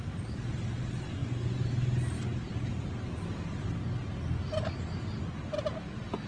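Steady low rumble of road traffic, swelling about one and a half seconds in, with three short squeaky notes about a second apart near the end.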